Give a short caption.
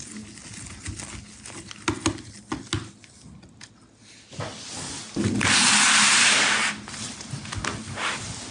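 Small clicks and taps of a screwdriver and tools on a laptop's internals.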